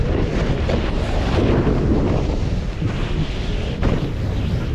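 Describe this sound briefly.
Snowboard sliding and carving through soft, chopped-up snow, with wind buffeting the microphone as a deep rumble.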